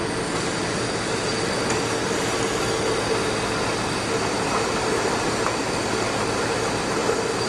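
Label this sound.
can conveyor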